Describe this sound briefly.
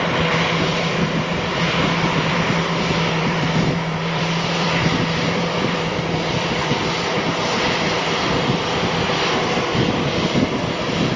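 Airbus A321 jet engines running at a steady, loud level, with a low steady hum through most of it.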